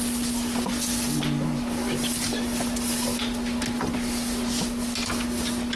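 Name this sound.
airbrush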